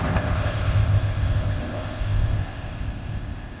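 Skoda Superb's 2.0 TSI turbocharged four-cylinder petrol engine heard at the exhaust tailpipe, its revs falling back from a light blip to a low idle over about two seconds. It then settles into a gentle purr at low revs.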